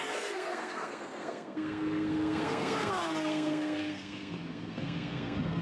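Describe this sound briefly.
Racing cars flying past at speed one after another, each engine note dropping sharply in pitch as the car goes by.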